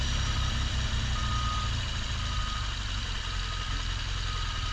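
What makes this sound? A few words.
reversing alarm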